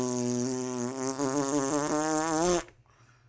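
A steady buzzing tone that lasts about three seconds and then cuts off abruptly.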